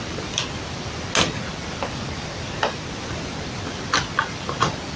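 Scattered light plastic clicks and taps as an extension cord's plug is handled and pushed into a socket of a three-way power strip on a cable reel, about seven in all, the sharpest about one and a half seconds in and a quick cluster near the end.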